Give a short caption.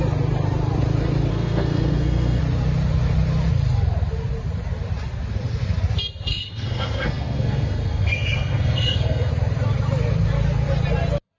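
Street noise under a heavy, steady low rumble.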